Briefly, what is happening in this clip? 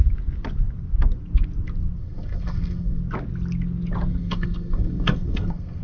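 Small boat on choppy open water: a steady low rumble of wind and water, with many scattered sharp clicks and light knocks throughout.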